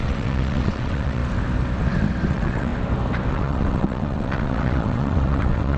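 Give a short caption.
Motorcycle engine running steadily at cruising speed, with heavy wind rumble on the microphone.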